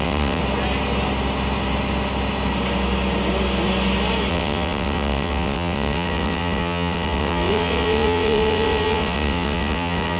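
Engine of a Versalift bucket truck running steadily with a low drone. About seven seconds in, a short whine rises and then holds for about a second and a half.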